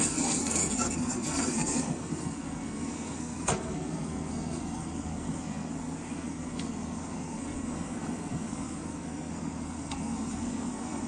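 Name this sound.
excavator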